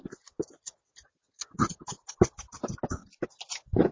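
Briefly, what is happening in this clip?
Scissors cutting through vinyl upholstery material along a traced line.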